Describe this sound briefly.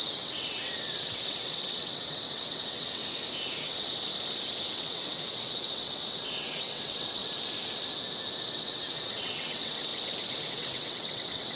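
Tropical rainforest insect chorus: a steady, high-pitched droning buzz.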